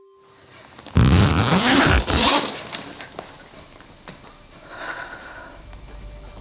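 A sudden loud rushing noise a little under a second in, lasting about a second with a rising pitch inside it. It is followed by faint scattered clicks of handling.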